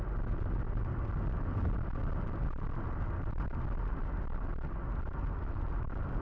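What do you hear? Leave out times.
Car engine and road rumble heard inside the cabin through a windshield dashcam's microphone, loud and close to full scale.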